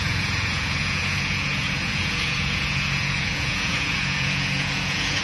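Motorcycle engine running steadily, with an even low hum and a hiss above it.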